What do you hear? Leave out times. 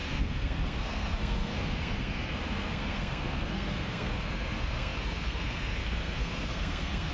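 Steady rush of wind buffeting the microphone, with rain and tyre noise from a vehicle moving on a wet road and a low engine rumble underneath.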